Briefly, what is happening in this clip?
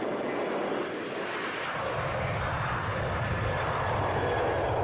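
Boeing 737-800's two CFM56-7B turbofans at takeoff thrust during the takeoff roll.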